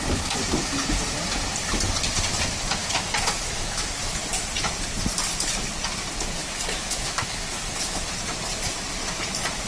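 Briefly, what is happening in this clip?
Heavy rain pouring down in a thunderstorm.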